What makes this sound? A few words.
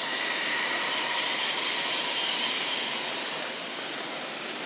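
ambient noise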